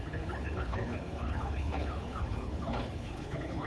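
LHB passenger coach rolling slowly on the track, a steady low rumble with a wheel knock over the rail joints about once a second. Voices are heard alongside.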